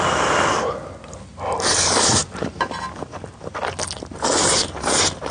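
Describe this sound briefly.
Close-miked eating of black-bean-sauce instant noodles mixed with spicy Buldak noodles.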